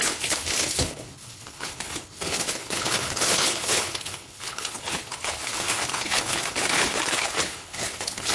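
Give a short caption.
Plastic and foil instant-noodle packaging crinkling in irregular bursts as the packet is handled and its seasoning sachets are taken out.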